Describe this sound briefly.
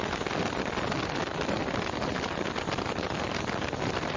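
Steady rushing road and wind noise of a moving vehicle.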